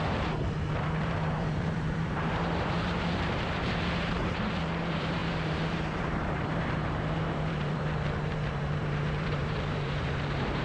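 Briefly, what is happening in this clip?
Sport motorcycle engine running on the move, with wind and road rush over the microphone.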